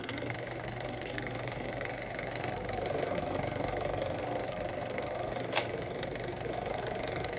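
Steady mechanical hum and whir of room noise, with a single sharp click a little before six seconds in.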